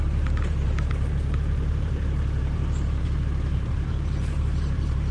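A car driving: steady low rumble of engine and road noise.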